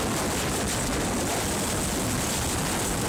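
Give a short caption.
Tornado wind and rain rushing loudly and steadily, with many small knocks and clatters of debris through it.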